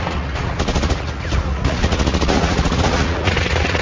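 Rapid automatic gunfire, many shots in quick succession running together throughout.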